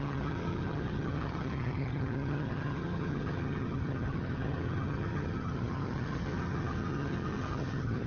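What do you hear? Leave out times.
ATV engine running under way, its pitch rising and falling with the throttle.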